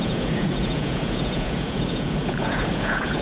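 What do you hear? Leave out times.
Crickets chirping faintly and steadily in a quiet night ambience.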